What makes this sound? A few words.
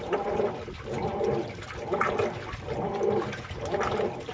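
washing machine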